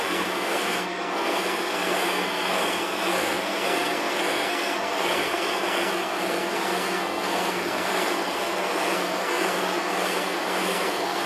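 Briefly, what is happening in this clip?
Soft cotton buffing wheel loaded with carnauba wax, spinning on a lathe and rubbing against a wooden bowl: a steady hiss of cloth on wood over the lathe's steady hum. This is the final buffing pass that brings up the wax finish.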